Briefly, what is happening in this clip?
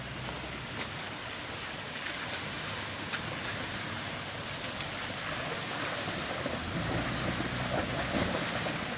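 Shallow mountain creek rushing steadily over stones.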